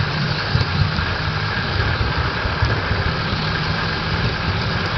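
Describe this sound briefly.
Electric model train running on three-rail tubular track, heard from a camera car riding the rails: a loud, steady rumble of wheels on the rails with a steady high motor whine.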